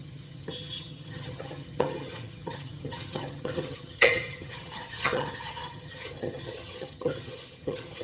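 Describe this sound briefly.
A metal spoon stirring food in a pan, frying.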